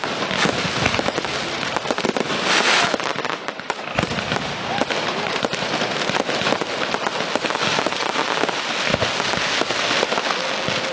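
Fireworks display: many sharp pops and crackles in quick succession from bursting shells, crackling stars and comets, with louder bangs now and then.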